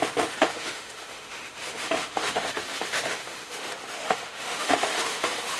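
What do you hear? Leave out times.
Tissue paper crinkling and rustling as it is pulled out of a cardboard box.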